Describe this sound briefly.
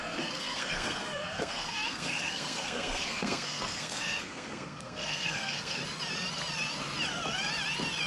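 Electric motors and geared drivetrains of two RC rock crawlers whining, the pitch rising and falling as the throttle is worked while they crawl through a shallow rocky creek.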